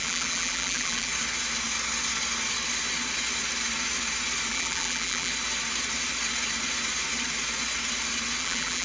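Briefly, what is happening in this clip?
Stone bead milling machine running: rough stone beads spinning and bouncing against the rotating grinding disc inside the steel drum, fed with running water. A steady, even hissing grind with no breaks.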